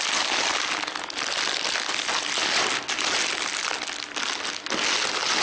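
Clear plastic bags around folded jeans crinkling and rustling as they are handled and shifted, with a few short breaks.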